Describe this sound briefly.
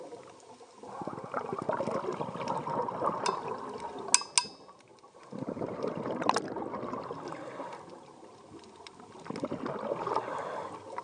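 Scuba diver's exhaled bubbles from the regulator, heard underwater.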